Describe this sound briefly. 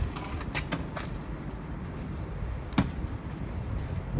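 Wind rumbling on the microphone.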